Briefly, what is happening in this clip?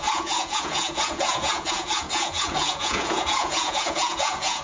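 A few light clicks of steel parts being handled.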